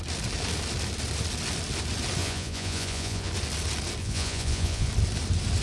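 Heavy rain beating on a car's windshield and roof, heard from inside the moving car as a steady hiss, over a low, continuous rumble of the car on the wet road.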